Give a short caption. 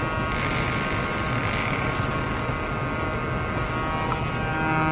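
Steady electrical buzz and hum from an ultrasonic oscillation and measurement setup.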